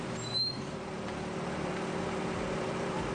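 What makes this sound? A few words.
car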